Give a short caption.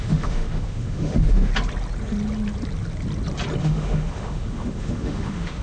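Water swishing and lapping along the hull of a Yamaha 24 sailboat ghosting along in light wind, with low rumbling wind on the microphone. A few short knocks come from the boat now and then.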